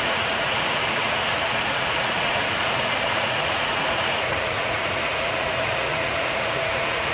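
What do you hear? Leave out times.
Steady cockpit noise of a B-52 bomber in flight: a constant rush of engine and airflow noise with a steady mid-pitched hum over it.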